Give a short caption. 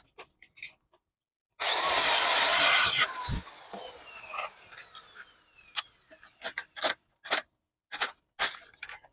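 Hand pop-rivet gun squeezed over and over, a string of sharp clicks and snaps as blind rivets are set into an aluminium cabinet frame.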